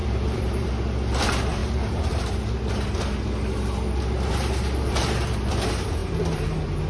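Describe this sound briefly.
Cabin sound of an Orion hybrid-electric city bus under way: a steady low drive drone with a pitched hum.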